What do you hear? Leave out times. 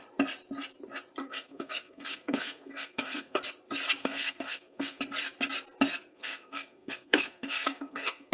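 Metal spoon stirring a thick butter-and-flour roux in a stainless steel saucepan, scraping the pot in quick repeated strokes.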